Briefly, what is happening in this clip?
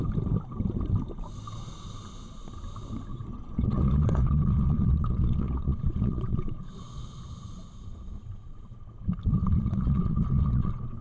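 Scuba diver breathing through a regulator underwater. Short hissing inhales alternate with long, low bubbling rumbles of exhaled air, about four breaths in all.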